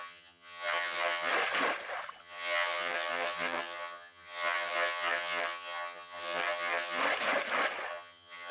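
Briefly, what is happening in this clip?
Stream gravel being washed in a wire-mesh basket sieve shaken in shallow creek water while sieving for gold.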